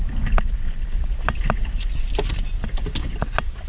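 Irregular light knocks and taps against a small open boat, about six in all, as a handline is hauled in hand over hand and a cutlassfish is swung aboard. A low steady rumble runs underneath.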